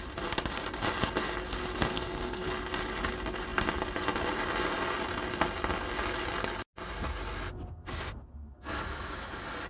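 Stick (arc) welding: the arc crackles and hisses steadily for about seven seconds, then in a few shorter bursts, and stops about a second before the end.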